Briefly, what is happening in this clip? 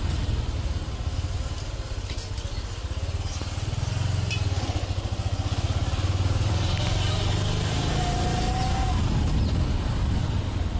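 Wind buffeting a phone microphone outdoors: a loud, uneven low rumble.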